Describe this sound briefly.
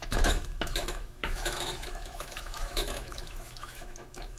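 A utensil stirring a thick, chunky stew in a pan, with scraping and clicks against the pan.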